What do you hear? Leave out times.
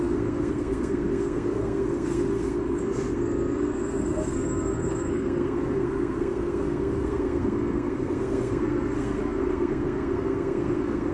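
Volvo Olympian double-decker bus's diesel engine running as the bus edges along in slow traffic, heard inside the upper deck as a steady drone.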